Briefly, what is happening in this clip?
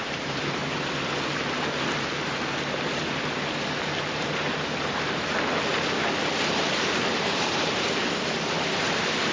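Jeep Wrangler TJ driving on a dirt mountain trail: a low engine hum under a steady rushing noise.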